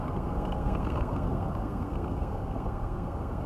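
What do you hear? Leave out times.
Steady road and tyre noise of a car cruising at about 55 mph, heard from inside the cabin.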